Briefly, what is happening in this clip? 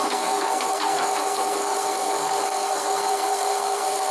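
Metal lathe running with a steady hum while its cutting tool works the surface of a spinning copper pipe. A few sharp ticks from the cut stand out.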